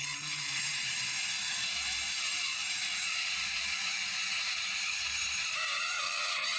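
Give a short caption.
Dremel rotary tool grinding steel on a small-engine cam part, the compression-release pin, to give clearance to the crankshaft.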